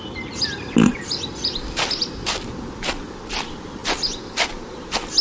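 Footsteps at a steady walking pace, about two a second, with small birds chirping over them. A single thump about a second in is the loudest sound.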